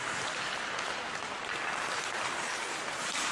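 Ice hockey play: skates scraping across the ice and the clicks of sticks on the puck over a steady hiss of rink noise, with one sharp crack about three seconds in.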